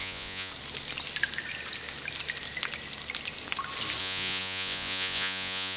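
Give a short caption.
Waterfall spray falling as a shower of drops, pattering on rocks and leaves.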